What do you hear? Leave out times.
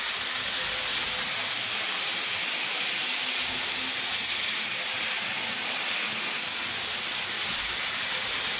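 Model trains running on a track layout.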